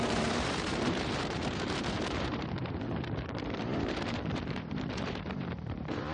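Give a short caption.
2015 Yamaha YZ250F's four-stroke single-cylinder engine revving up and falling back again and again as the dirt bike is ridden around a motocross track, over a steady rush of wind on the microphone.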